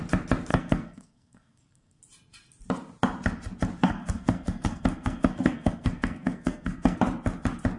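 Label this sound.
knife chopping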